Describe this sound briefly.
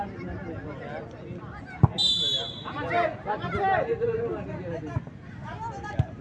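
Voices of players and spectators calling and chattering across an outdoor football field.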